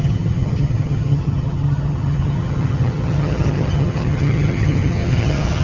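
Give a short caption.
Busy road traffic passing close by: the engines of motorcycles, taxis and a bus running, making a steady low rumble.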